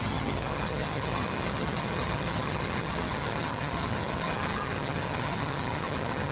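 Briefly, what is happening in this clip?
Diesel coach engines running at idle.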